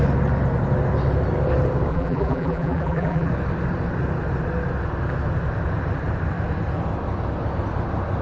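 A heavy truck's diesel engine running steadily with a low, even rumble.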